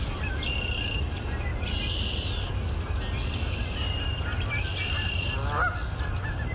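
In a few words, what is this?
goose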